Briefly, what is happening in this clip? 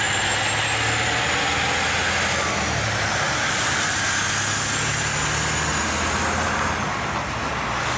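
Heavy truck engine running steadily, a rumble with a hiss over it, its low pitch shifting a little.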